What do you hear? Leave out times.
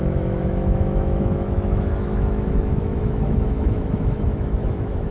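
Motorcycle engine running while riding, its pitch slowly rising and falling with the throttle.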